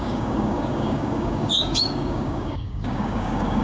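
A small bird gives two short, sharp chirps about a quarter of a second apart near the middle, over a steady low background hum. The sound briefly dips out about three seconds in.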